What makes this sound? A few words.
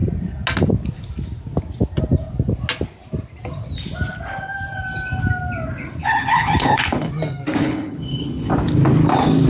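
rooster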